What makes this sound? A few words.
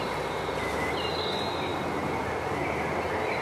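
bird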